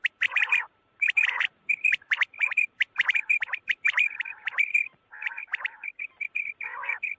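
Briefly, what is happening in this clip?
Quail calling over and over in quick, sharp repeated notes: a quail call played as a lure for hunting.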